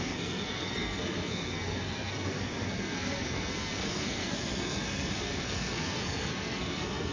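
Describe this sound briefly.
Steady, even machinery noise from a PE breathable film production line in a factory hall: the line's motors and blower fans running, with no separate knocks or changes.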